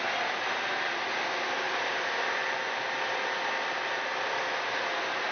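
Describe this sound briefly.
ACER Dynamic 29 x 60 engine lathe running with its spindle at 1200 RPM, the top speed of its high range. It makes a steady mechanical whir from the headstock gearing, with faint steady whining tones over it.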